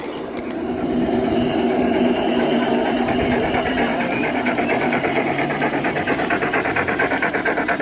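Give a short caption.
G-scale garden railway train running past on the track: a steady motor-and-gear hum with wheels rattling over the rails.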